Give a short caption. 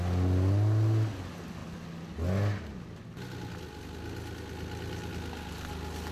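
Engine of a lifted GAZ Volga sedan on 39-inch mud tyres, driving off-road.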